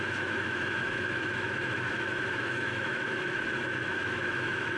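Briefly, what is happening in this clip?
Cockpit noise of a Learjet 35A in flight: a steady rush of airflow and its Garrett TFE731 turbofan engines, with a constant high whine over it.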